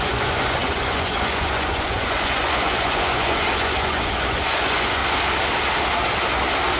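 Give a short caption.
An antique rock-crushing plant running, a steady clatter of stone through the crusher and conveyor.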